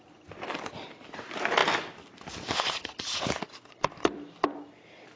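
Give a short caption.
A plastic bag of cat treats crinkling and rustling in irregular, crackly bursts.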